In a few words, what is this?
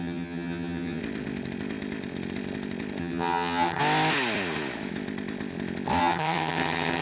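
chainsaw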